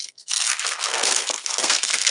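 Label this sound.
plastic wrapper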